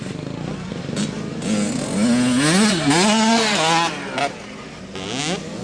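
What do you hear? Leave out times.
Several 65 cc two-stroke motocross bikes racing, their engines revving up and dropping back over and over in rising and falling whines.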